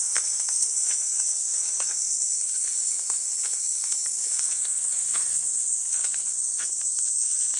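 A steady, high-pitched chorus of cicadas. Beneath it, faint, evenly paced footsteps on a stone path, a little over one step a second.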